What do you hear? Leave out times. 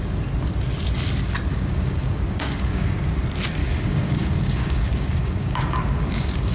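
Thin plastic packaging crinkling and rustling as small microscope parts are unwrapped and handled.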